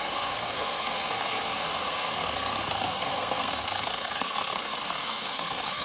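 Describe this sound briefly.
Goreson 6-inch cordless electric mini chainsaw running steadily as its chain cuts through the trunk of a healthy young tree.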